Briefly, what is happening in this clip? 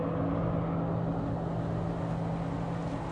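A motor running steadily nearby: a loud, even hum held at one constant pitch.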